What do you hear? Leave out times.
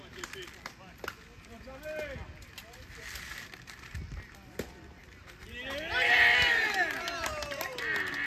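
Indistinct voices throughout.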